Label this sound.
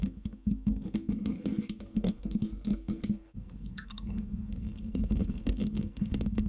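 mic scratching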